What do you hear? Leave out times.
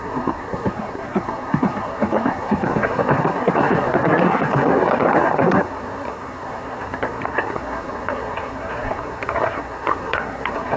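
Horses galloping.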